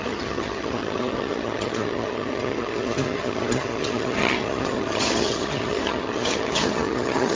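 Steady low hum throughout, with scattered soft rustles and clicks from about one and a half seconds in.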